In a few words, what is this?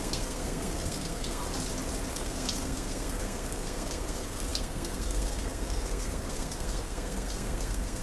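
rain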